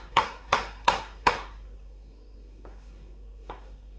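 Kitchen knife chopping mushrooms on a cutting board: five quick, evenly spaced chops, about three a second, then it stops, with two faint knocks later on.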